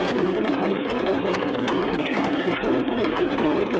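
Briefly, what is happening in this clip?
Loud, steady engine drone of a motorized passenger banca heard on board, with wind buffeting the microphone and passengers' voices faintly in the din.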